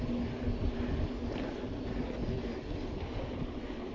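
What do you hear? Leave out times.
Mountain bike ridden fast over a rough dirt trail: a continuous rumbling rattle of tyres and bike over the ground, with wind on the microphone and a few sharp knocks from bumps.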